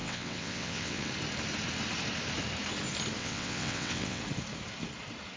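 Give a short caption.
Motor vehicle engine running with road noise, heard from inside the moving vehicle.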